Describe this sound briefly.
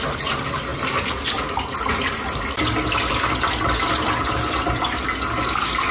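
Water running from a kitchen faucet through a hose attachment and splashing into a shallow sink bath.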